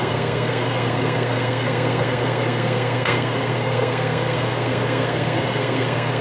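Steady low hum and faint hiss of room tone, like a fan or air conditioner running, with a single sharp click a little over two and a half seconds in.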